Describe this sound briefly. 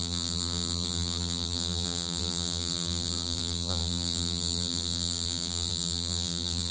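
Steady chorus of insects, a continuous high-pitched trill with no break, over a faint low rumble.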